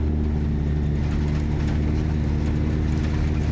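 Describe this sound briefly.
Polaris RZR XP 1000 side-by-side's parallel-twin engine running steadily under way on a dirt trail.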